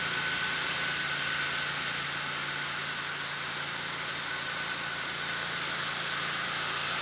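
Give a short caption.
Ventrac ET200 turbine-style blower running on a Ventrac compact tractor: a steady rush of air with a steady high whine over the low hum of the engine.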